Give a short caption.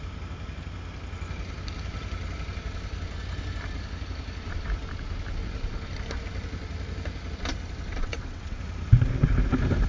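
Can-Am Outlander ATV engine idling steadily.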